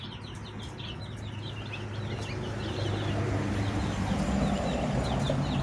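A group of goslings and ducklings peeping, many short high calls in quick succession. A low steady hum runs underneath, louder in the middle.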